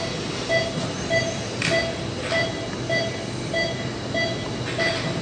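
Operating-room patient monitor beeping steadily with the pulse, short same-pitched beeps about 1.7 a second, over a low steady hum. There are a few brief soft hisses.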